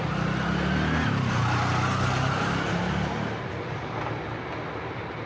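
A motor vehicle passing: its engine and road noise swell to a peak about one and a half seconds in, then slowly fade.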